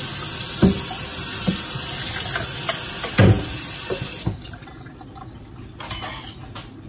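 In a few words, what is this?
running water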